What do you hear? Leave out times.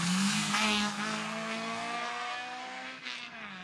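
Rally cars at full speed on a gravel stage, heard in two separate pass-bys, with the noise of tyres on gravel under the engine. The first car's engine swells as it approaches and fades away.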